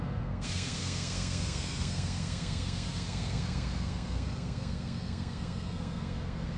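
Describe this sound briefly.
Steady outdoor background noise: a low rumble with an even hiss over it and no distinct events.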